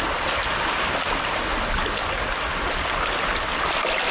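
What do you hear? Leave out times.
River water rushing steadily, with a few brief knocks scattered through.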